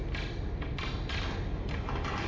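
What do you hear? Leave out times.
Steel transport chain clanking and rattling as it is pulled and hooked into a ratchet chain binder. The clinks of links and hooks come irregularly, over a steady low rumble.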